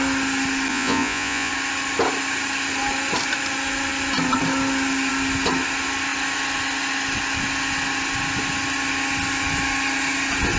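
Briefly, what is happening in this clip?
Firewood processor running steadily with a constant mechanical hum and whine. Scattered knocks come from logs and split pieces moving through it.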